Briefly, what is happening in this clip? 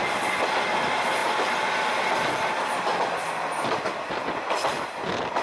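A JNR-era diesel railcar of the Isumi Railway running at speed, heard at a passenger window: wheels clattering over rail joints over the steady drone of its diesel engine.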